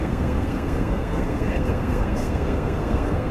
Gare de Lyon, Paris, France - Gare de Lyon station
Taking the train in the Paris station 'Gare de Lyon'.
27 December 2016, 17:50